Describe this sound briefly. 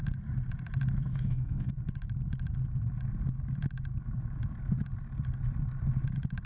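Mountain bike riding over a leaf-covered dirt trail: a steady low rumble of wind and rolling noise on the bike-mounted action camera's microphone, with frequent small clicks and rattles from bumps in the trail.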